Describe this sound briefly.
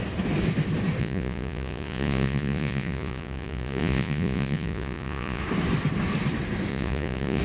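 Freight train of trash-container cars rolling past at close range: a steady rumble of steel wheels on the rails with a rhythmic clickety-clack.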